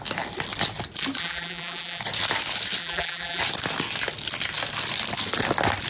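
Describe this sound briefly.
Small plastic wrapper of an L.O.L. Surprise toy crinkled and torn open by hand.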